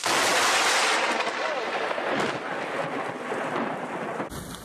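A thunderstorm with heavy rain: a loud, steady hiss of pouring rain with thunder in it. It starts suddenly and cuts off abruptly about four and a half seconds in.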